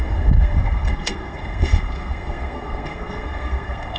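A few light clicks and a soft knock from a USB cable and its USB-A plug being handled and fitted at a socket under a van's dashboard; the sharpest click comes a little over a second in.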